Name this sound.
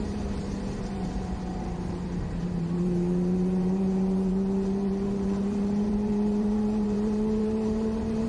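car engine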